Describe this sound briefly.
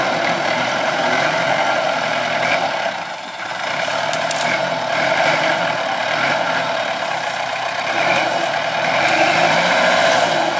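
Kubota tractor's diesel engine running under load while its sugarcane grab loader carries and lifts a bundle of cane.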